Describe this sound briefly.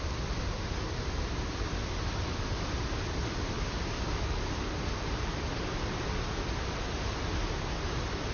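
River water pouring over a low dam into whitewater, a steady rushing noise with no break.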